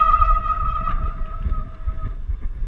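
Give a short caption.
Mountain bike disc brakes squealing with one steady high-pitched tone while the bike clatters and knocks over rough, rocky trail.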